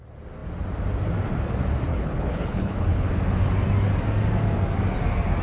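City street traffic: a steady rumble of passing vehicles that fades in over about a second, with a few faint sliding pitches, and cuts off suddenly near the end.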